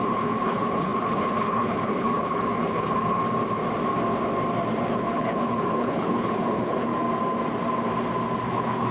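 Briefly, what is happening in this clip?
Naples Metro Line 1 train running.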